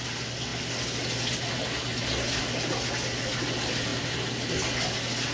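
Bathtub tap running, water pouring steadily into the tub.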